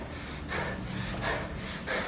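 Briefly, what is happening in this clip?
A person walking briskly on carpet.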